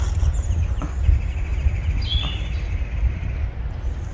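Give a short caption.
Low rumble of wind on the microphone, with faint high bird calls over it.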